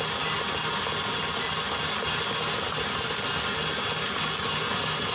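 KitchenAid stand mixer running steadily at high speed, its wire whisk beating gluten-free pizza dough in the steel bowl. This is the four-minute high-speed beat meant to give the dough a gluten-like texture.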